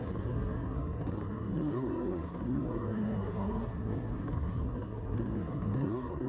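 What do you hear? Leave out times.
1986 Honda CR500's single-cylinder two-stroke engine being ridden hard, revving up and down over and over.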